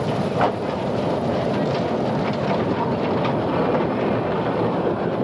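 Steam tram coaches rolling past at close range: a steady rumble and rattle of wheels on street rails, with a brief sharper knock about half a second in.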